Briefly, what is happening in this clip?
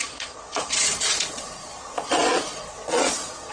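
A knife scraping and cutting through a sheet of dough on baking paper over a wooden cutting board: stretches of rasping strokes with scattered sharp taps.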